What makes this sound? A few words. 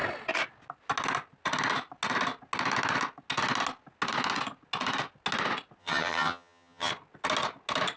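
woodworking tools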